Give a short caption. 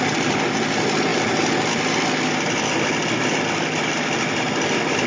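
Homemade waste-oil burner running: a steady rush of air and flame with the even hum of the small electric blower feeding air into the burner pipe.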